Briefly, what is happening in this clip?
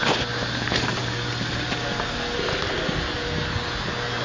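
Steady mechanical hum and noise of a large warehouse.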